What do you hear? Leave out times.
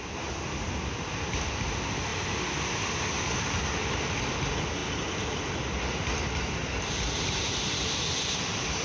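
JR Hokkaido KiHa 183 series diesel railcar train pulling into the platform, its diesel engines and wheels on the rails loud as it passes.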